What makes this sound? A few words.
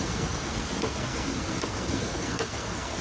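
bamboo chopping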